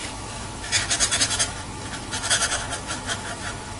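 A watercolour brush scratching across paper, faint, in two quick runs of short strokes: one about a second in and another a little past two seconds.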